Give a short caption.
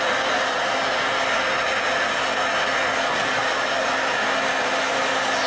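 Heat gun blowing steadily while it melts a hot-glue stick, with a faint motor hum under the air noise.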